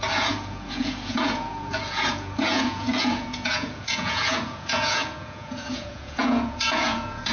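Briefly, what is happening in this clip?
Steel spoon scraping and knocking around the inside of a large aluminium pot, stirring whole spices in oil.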